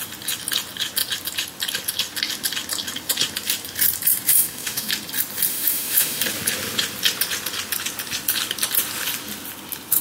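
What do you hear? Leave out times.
A porcupine chewing and cracking seeds: a long run of faint, quick, crisp clicks and crunches.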